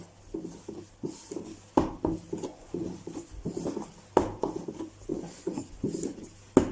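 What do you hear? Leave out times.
Cannoli pastry dough being kneaded by hand on a wooden board.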